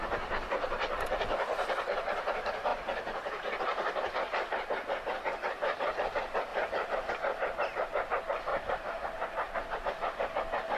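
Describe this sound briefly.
Beyer-Peacock 2-4-0T steam tank locomotive working a train, its exhaust chuffing in a quick, even rhythm over a steady hiss of steam.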